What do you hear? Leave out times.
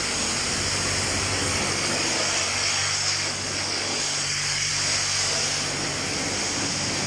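High-pressure water jet from a car-wash lance hissing steadily as it rinses foam off a KTM dirt bike, with a low, steady hum underneath.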